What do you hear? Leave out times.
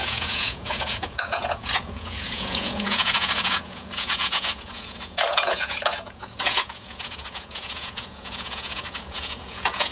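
Stainless-steel dishes and utensils clinking and knocking together in a full sink while being washed by hand, with tap water running and a soapy scrubber rubbing.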